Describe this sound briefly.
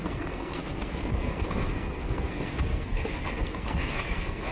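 Mountain bike riding down a dirt forest trail: knobby tyres rolling over earth and roots, with the chain and frame rattling and knocking over the bumps.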